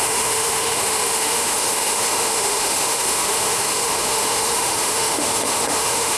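Spring rolls deep-frying in hot oil: a steady sizzle and bubbling, with a few light clicks near the end.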